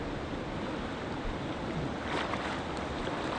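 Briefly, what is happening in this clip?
Steady rush of fast river water running over a shallow riffle.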